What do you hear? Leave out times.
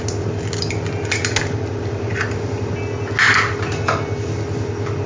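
Eggs being cracked.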